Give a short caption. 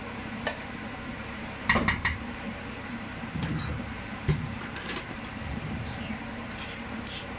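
A spatula scraping and tapping against a glass Pyrex baking dish as mashed potato is spread over the filling.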